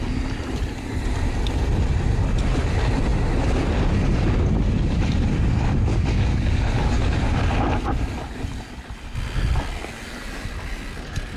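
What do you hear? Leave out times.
Mountain bike descending a dirt trail, heard through an action camera: wind rushing over the microphone along with tyres rolling on dirt and the bike rattling.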